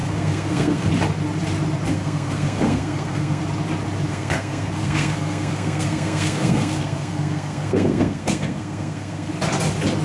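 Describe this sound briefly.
Kitchen clatter: bowls, cans and utensils knocked and set down now and then, over a steady low mechanical hum from a kitchen appliance.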